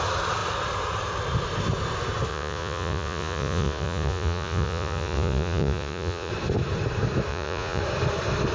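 Boeing 737's CFM56 jet engines running steadily at taxi idle as the airliner taxis, with a faint high whine near the start. Gusty wind buffets the microphone underneath.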